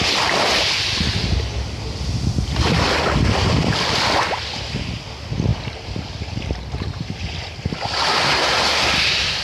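Small sea waves washing onto a pebble beach, three hissing washes as water runs up over the stones: near the start, about two and a half seconds in, and a louder one about seven and a half seconds in. A steady low rumble lies underneath.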